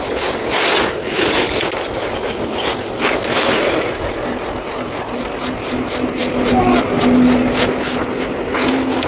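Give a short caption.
Handling noise from a jacket sleeve rubbing against a body-worn camera.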